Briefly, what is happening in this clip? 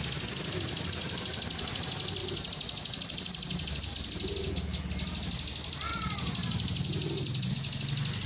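Bar-winged prinia (ciblek) singing: a rapid, high-pitched buzzing trill held in long runs with short breaks between them, over a steady low background rumble.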